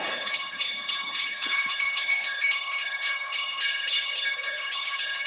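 Railroad crossing bell ringing in a fast, even rhythm of about three to four strikes a second, its ringing tones holding steady between strikes.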